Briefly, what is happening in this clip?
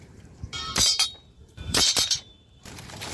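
A stick jabbed repeatedly into wet mud, digging a hole.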